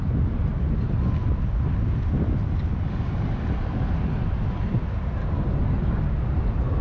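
Steady low rumble of wind buffeting a GoPro Hero 10 action camera's microphone, with no distinct events.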